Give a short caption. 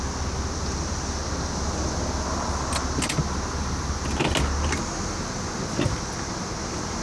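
Car heard from inside the cabin.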